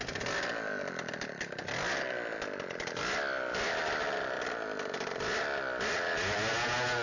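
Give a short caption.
Simson M53 single-cylinder two-stroke moped engine running on its own, out of the frame, revved up and down by hand-pulling the throttle cable at the carburettor.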